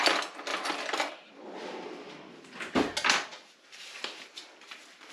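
Dishes and cutlery clattering as they are handled, with a louder knock about two and a half seconds in.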